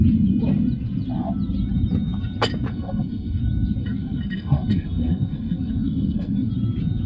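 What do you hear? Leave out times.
A hen and her chicks calling.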